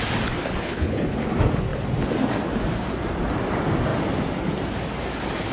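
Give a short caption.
Wind buffeting the microphone over the wash of sea water at a harbour.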